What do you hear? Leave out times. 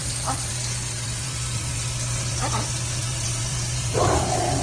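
Kitchen faucet running a steady stream into a stainless steel sink: an even hiss, with a few short sharp sounds over it.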